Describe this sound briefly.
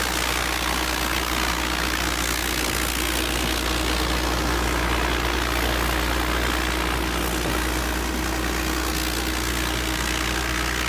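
Crawler bulldozer's diesel engine running steadily while it works.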